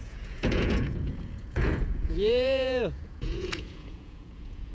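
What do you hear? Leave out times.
BMX bike riding on skate-park ramps and concrete, with scattered sharp knocks and clatters from the wheels and landings under steady wind on the microphone. A voice gives several drawn-out high-pitched shouts that rise and fall in pitch.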